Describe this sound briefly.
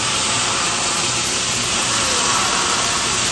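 20 kW fiber laser cutting machine cutting 20 mm mild steel with compressed air as the assist gas: a steady hiss and rush of air and cutting.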